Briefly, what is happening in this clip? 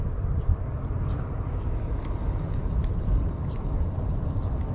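An insect trilling steadily, a high, fast-pulsing buzz that never lets up, over a low rumble of wind on the microphone.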